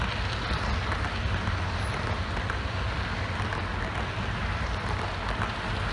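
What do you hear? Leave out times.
Metal wheels of a long model-railway freight train of pocket wagons carrying semi-trailers rolling past close by on the track, a steady, dense rattle.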